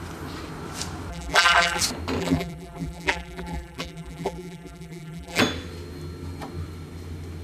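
Metal clanks and clinks of a brake rotor and wheel hub being handled and fitted by hand, with one loud ringing clank about a second in and a few lighter knocks after.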